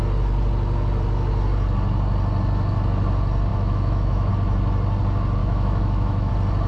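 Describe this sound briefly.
Kubota tractor's diesel engine running steadily with the PTO-driven air-blast orchard sprayer working behind it, heard from inside the cab: an even, unbroken drone.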